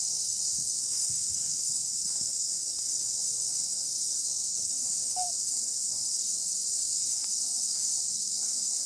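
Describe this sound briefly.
Steady, high-pitched insect chorus, an unbroken buzzing hiss that does not change throughout, with a few faint short chirps now and then.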